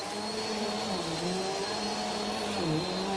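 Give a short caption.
Bissell upright bagless vacuum cleaner running while it is pushed back and forth over a rug.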